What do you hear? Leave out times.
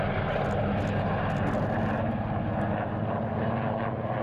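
Eurocopter AS532UL Cougar helicopter flying a low display pass.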